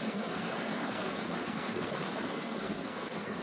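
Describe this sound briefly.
Water rushing and splashing steadily through a breach in a beaver dam, pouring into a muddy channel, with a few light clicks.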